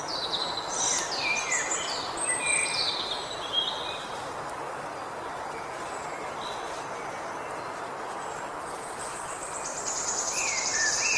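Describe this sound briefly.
Outdoor ambience.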